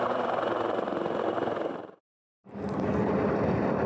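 Wildcat helicopter hovering low in a snow landing, its rotor and turbine noise steady; the sound fades out about two seconds in. After a brief silence, a helicopter's rotors and engines running on the ground carry on steadily.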